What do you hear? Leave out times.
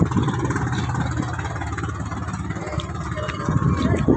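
An engine running steadily at idle, with voices in the background.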